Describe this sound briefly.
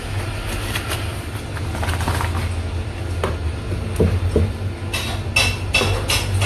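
A soaked moi moi leaf being handled and folded into a cone: soft rustles and crinkles with scattered sharp clicks.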